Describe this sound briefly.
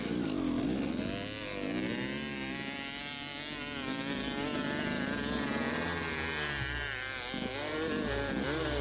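Enduro motorcycle engine running hard under load, its pitch rising and falling again and again with the throttle as it is ridden.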